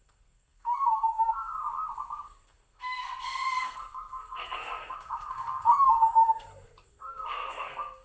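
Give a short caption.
Zebra dove (perkutut) cooing.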